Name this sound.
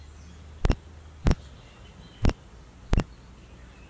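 knocks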